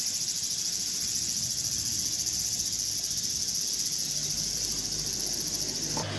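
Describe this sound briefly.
A steady, high-pitched chorus of insects buzzing with a fast pulse.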